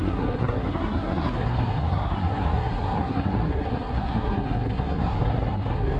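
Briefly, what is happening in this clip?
Royal Enfield Himalayan's single-cylinder engine pulling away.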